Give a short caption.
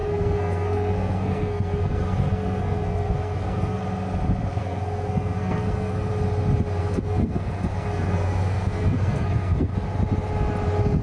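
Cat 239D compact track loader's diesel engine running steadily under load, with a steady whine over the low drone and irregular knocking and clatter as it pushes a SharpGrade grading box through soil.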